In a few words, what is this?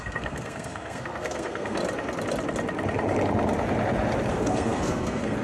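traffic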